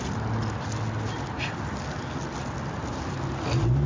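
Outdoor traffic ambience: a steady low hum of cars around a parking lot, with a louder low sound coming in near the end.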